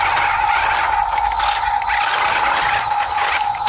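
Small electric motor and gears of a toy RC rock crawler whining at a steady pitch as it strains to tow a toy dump truck on a chain, with its tyres scraping and crunching in dirt and gravel.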